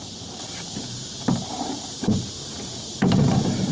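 Plastic knocks from handling inside an empty plastic IBC tote as a plastic bottle used to press down glued mesh is set down on the floor and a hot glue gun is picked up. There are three knocks, the loudest about three seconds in with a short clatter after it. A steady high insect chirring runs behind.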